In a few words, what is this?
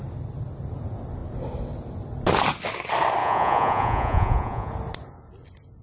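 gunshot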